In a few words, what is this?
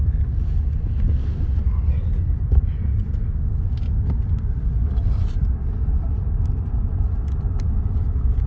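side cutters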